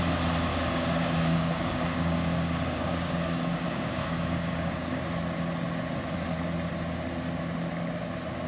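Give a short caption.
Rice combine harvester on tracks, its diesel engine running steadily as it cuts through the paddy.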